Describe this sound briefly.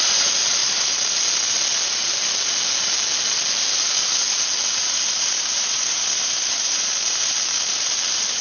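Engine bay of a 1994 Chevrolet Beretta with the engine running, giving off a steady, high-pitched squealing hiss with faint whistling tones over it. This is a new noise that appeared after a radiator replacement.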